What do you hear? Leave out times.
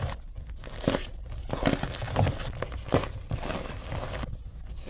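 Hands crushing soft blocks of gym chalk and cornstarch: a dense run of crunching and crumbling.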